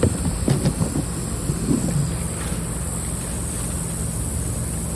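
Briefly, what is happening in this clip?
Light rustling and brushing of leaves and branches.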